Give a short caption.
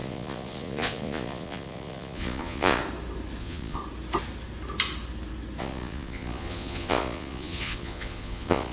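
Scattered, irregular small metallic clicks and taps from a screwdriver working against the steel hammer and balls of an impact driver's hammer assembly, which is clamped in a puller.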